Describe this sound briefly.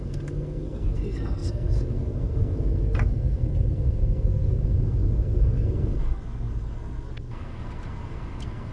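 Car cabin noise while driving.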